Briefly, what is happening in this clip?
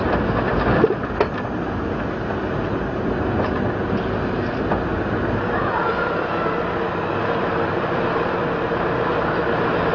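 Steady outdoor hiss and rumble with a low hum underneath and faint voices of spectators, as picked up by an old video camera's microphone.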